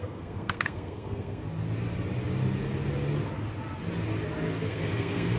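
A motor vehicle engine running in the background, its low hum growing louder and shifting in pitch from about one and a half seconds in. Two sharp clicks come about half a second in.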